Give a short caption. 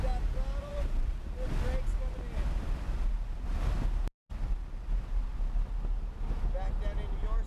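Lamborghini Huracán LP610-4's 5.2-litre V10 accelerating hard out of a slow corner, heard from inside the cabin.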